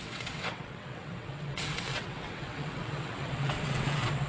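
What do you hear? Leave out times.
Stick (arc) welding the guide wheel onto a steel sliding gate's frame.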